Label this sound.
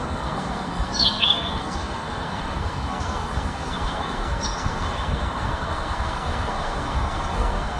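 water splash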